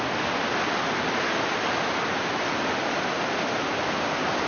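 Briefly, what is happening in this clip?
Steady rush of white-water rapids in a fast-flowing, boulder-strewn mountain river.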